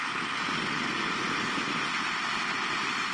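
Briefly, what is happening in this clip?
Liebherr A 314 wheeled excavator's diesel engine running steadily at idle.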